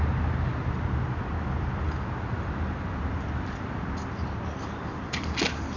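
Steady low rumble of city street traffic, with a few footsteps on the sidewalk starting near the end.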